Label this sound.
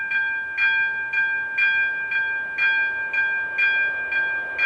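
crossing bell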